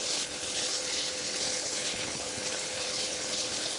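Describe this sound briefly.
Compressed-air spray gun hissing steadily as it blows cleaning liquid through a car AC evaporator core.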